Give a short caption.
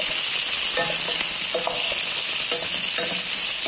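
Onion, garlic, ginger and chili sautéing in hot oil in a metal pot, a steady sizzle. A wooden spatula stirs through it, scraping and knocking against the pot with scattered short clicks.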